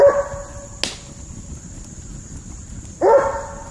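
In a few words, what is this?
dog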